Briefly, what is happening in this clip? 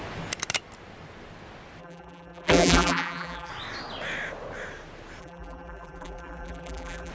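Revolver gunshots: one sharp shot.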